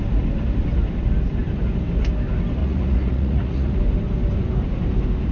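Airbus A320 jet engines running steadily at taxi power, heard from inside the cabin as a dense low rumble while the airliner turns onto the runway. A single sharp click sounds about two seconds in.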